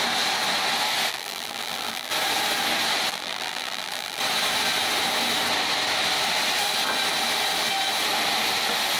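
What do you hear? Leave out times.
Large vertical band saw running and cutting rubberwood logs as they are fed through. A steady, loud hiss of machinery with a constant high whine over it.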